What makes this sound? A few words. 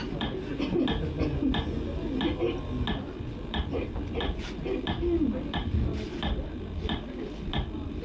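ticking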